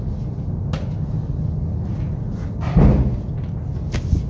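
A dull knock about three seconds in, with a light click before and another after it, over a steady low room hum.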